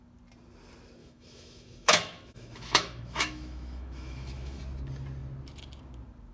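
Hand-lever punch clamped in a bench vise punching a rivet hole through sheet-steel armor plate: one sharp metallic crack about one and a half seconds in with a short ringing tail, then two lighter metal clicks. A low rumble follows for about three seconds.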